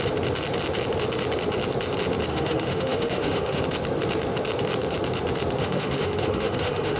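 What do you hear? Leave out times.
Self-shielded flux-cored welding arc crackling steadily. The wire is stubbing into the work because the wire feed speed is set too high.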